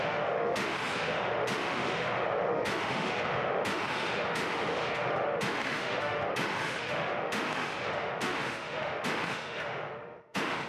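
A firearm shooting more than a dozen shots in quick succession, roughly one or two a second, each shot's echo running into the next.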